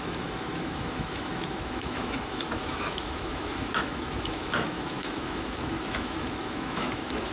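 Diced onions sizzling steadily in a frying pan, with a few sharp knife taps on a wooden chopping board as tomatoes are diced, the loudest about four and five seconds in.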